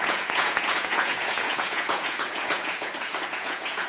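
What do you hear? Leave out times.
Audience applauding, many hands clapping.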